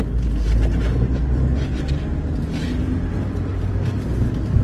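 Steady low rumble inside a car cabin, with scattered small clicks and a brief rustle a little under three seconds in, from people eating in their seats.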